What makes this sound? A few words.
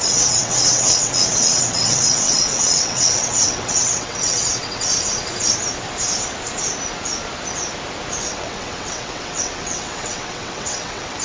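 animal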